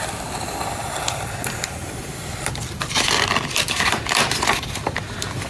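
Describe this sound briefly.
A pen-style craft knife with a tiny blade scoring and cutting a book page, with paper rustling as the page is handled. Scattered small clicks and scratches run through it.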